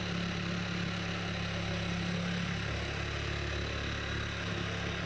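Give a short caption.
Corded reciprocating saw running and cutting through old nails and screws in a wooden deck joist.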